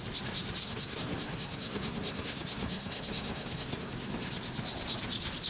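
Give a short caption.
Hands rubbing quickly back and forth over skin and hair during a head and neck massage: a faint, rapid, even swishing, with a couple of soft bumps.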